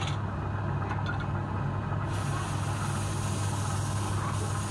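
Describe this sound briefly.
Wood lathe motor running steadily while a palm-wood workpiece spins.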